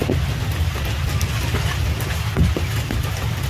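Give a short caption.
Steady rain falling on puddles and mud, with three louder drops striking sharply close by.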